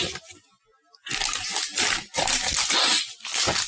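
Plastic snack packaging being handled, crinkling in a run of irregular rustles from about a second in until just before the end.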